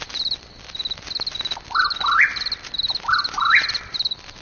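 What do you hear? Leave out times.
Night-time chorus of insects and frogs.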